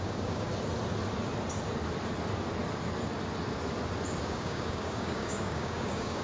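A honeybee swarm buzzing in a steady hum around a bait box it has just moved into. A few short high chirps sound over it.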